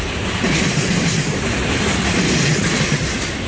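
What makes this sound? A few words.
freight train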